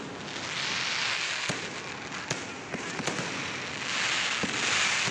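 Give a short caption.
Aerial fireworks going off: sharp bangs and pops scattered throughout, with three longer hissing swells.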